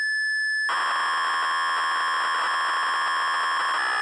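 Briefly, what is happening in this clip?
Solton Ketron Programmer 24 cassette data dump of pattern memory.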